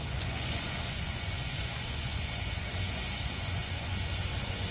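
Steady low vehicle rumble with no clear beat, with a brief click about half a second in and another near the end.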